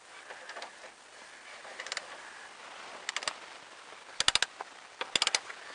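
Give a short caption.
Metal hand tools working on bolts of a truck's front suspension.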